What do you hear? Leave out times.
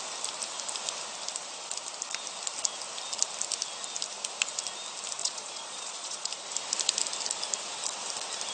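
Heavy rain falling steadily, with many individual drops striking a surface as sharp ticks over a dense, even hiss.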